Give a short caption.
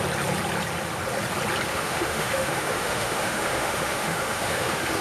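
Shallow stream running and trickling over rocks, a steady sound of flowing water.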